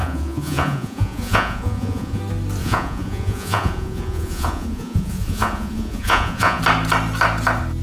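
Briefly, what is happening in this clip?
Chef's knife dicing an onion on a wooden cutting board.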